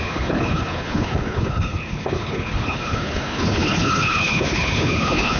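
A motor's steady whine, wavering slowly in pitch, over wind rumbling on the microphone, with a few light knocks.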